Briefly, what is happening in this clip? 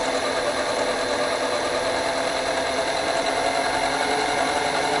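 Brushless 4350kv electric motor and gear drivetrain of an RC truck whining, the pitch rising and falling with throttle, heard from on board.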